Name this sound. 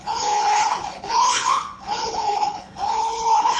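baby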